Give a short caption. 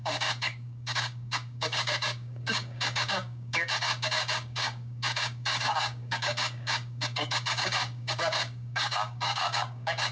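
Spirit box app on a phone sweeping through FM radio stations.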